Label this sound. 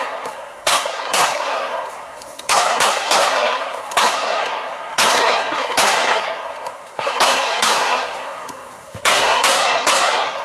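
handgun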